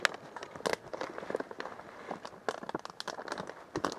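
Rustling and crackling close to the microphone: a dense, irregular run of small clicks and crinkles, with no steady tone.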